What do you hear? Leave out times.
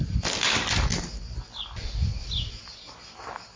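Slingshot shooting: about four sharp snaps and knocks as the bands are released and the shot strikes metal drink cans, with faint bird chirps in between.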